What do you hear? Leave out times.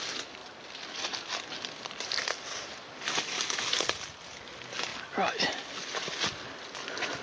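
Irregular footsteps and rustling as someone pushes on foot through forest undergrowth, leaf litter crackling and branches brushing past.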